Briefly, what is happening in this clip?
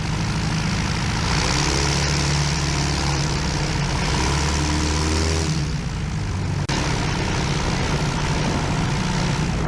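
A Sonex light aircraft's engine and propeller running steadily at idle while it taxis.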